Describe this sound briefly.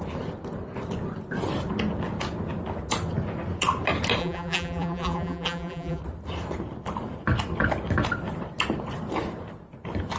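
Close-up chewing, with wet mouth clicks and smacks, as a man eats mutton curry and rice with his fingers.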